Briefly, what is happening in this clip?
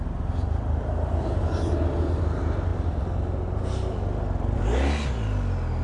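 Motorcycle engine pulling away and riding through city streets, a steady low drone that runs through the upshifts.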